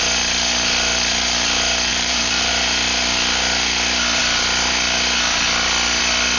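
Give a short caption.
Hilti SID 4-A22 cordless brushless impact driver hammering without a break as it drives a 4-inch lag screw into a wooden log through a socket adapter. The impacts run steady and even.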